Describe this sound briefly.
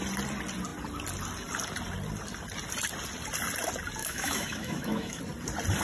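Muddy water sloshing and lapping as elephants roll and wallow in a shallow pond, with a few louder splashes.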